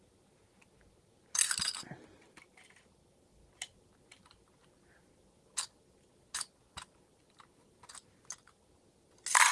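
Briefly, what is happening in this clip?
Irregular clicks and clacks of a die-cast toy front-loader garbage truck being worked by hand, its front lift arms and plastic dumpster knocking.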